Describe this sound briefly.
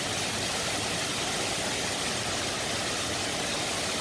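Waterfall plunging into a deep pool: a steady rush of falling water.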